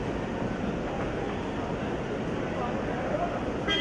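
Busy hubbub of several voices over a steady vehicle rumble around a waiting SUV. Near the end comes a short, sharp ringing clink.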